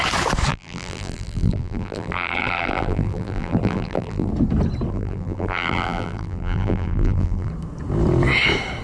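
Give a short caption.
Seawater splashing and sloshing beside a kayak as a hooked barracuda thrashes near the hull, in irregular bursts over a steady wash of water and wind.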